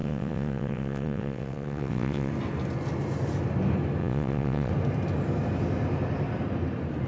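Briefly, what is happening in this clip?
HGV lorry's diesel engine running as it drives slowly, heard from inside the cab, with road noise.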